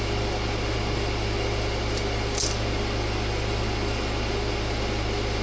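Steady low electrical hum with a fan-like hiss, even in level throughout. A faint light click comes about two seconds in as a wire stripper is worked on speaker wire.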